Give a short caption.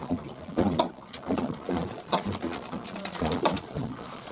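A freshly landed gurnard croaking in a landing net, a run of short irregular low croaks, mixed with knocks and rustles as it flaps in the net.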